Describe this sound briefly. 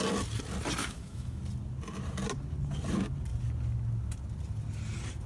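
Rustling and scraping of people moving through dry leaves and brush.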